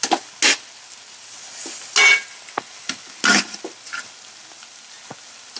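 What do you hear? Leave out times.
A spoon knocking and scraping against a cooking pot as rice is put into the pot.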